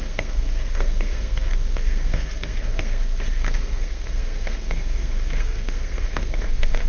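Stylus tapping and scratching on a tablet's glass screen while a sentence is handwritten: a string of light, irregular clicks over a steady low hum.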